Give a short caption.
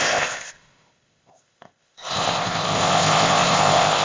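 Cordless power tool running as it tightens a fastener, in two stretches: a short run, a silent break.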